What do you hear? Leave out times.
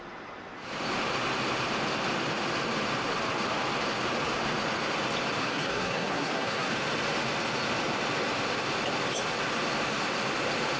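Fire engine's diesel engine running steadily to drive the pump that feeds the connected hoses.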